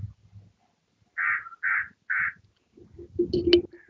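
A bird calling three times in quick succession, each call short and evenly spaced. Near the end comes a low shuffling noise with a sharp click.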